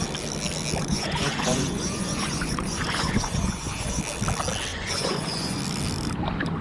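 Water lapping and splashing against the plastic hull of a sit-on-top kayak on choppy water, with a few light knocks.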